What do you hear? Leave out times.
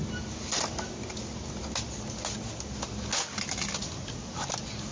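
A Nokia 3310 mobile phone on brick paving being struck again and again with a flat black object: sharp cracks and knocks.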